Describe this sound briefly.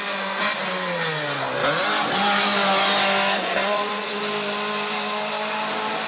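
Race car at a hillclimb driving past close by at speed.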